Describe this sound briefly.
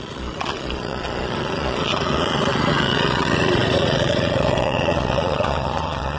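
A motor vehicle driving past on the road.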